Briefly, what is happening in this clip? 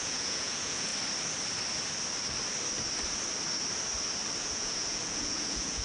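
Steady, high-pitched drone of insects in the surrounding forest, unbroken and unchanging.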